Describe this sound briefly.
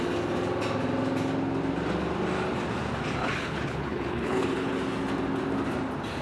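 Double-stack container train rolling past at close range as it gets moving again after being recoupled: a steady rumble of the cars' wheels on the rail.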